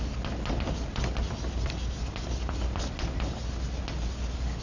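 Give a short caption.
Chalk writing on a blackboard: a string of faint, irregular taps and short scratchy strokes as letters are written out.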